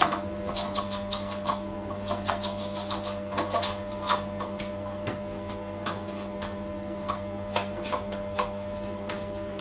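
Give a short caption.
Steady machine hum with scattered light clicks, taps and scrapes as a metal palette knife and hands work glaze over a cake on a turntable.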